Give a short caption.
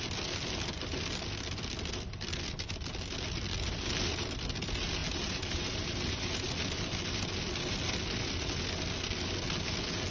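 Heavy rain falling steadily on a car's roof and windscreen, heard from inside the cabin, mixed with the car running on a waterlogged road.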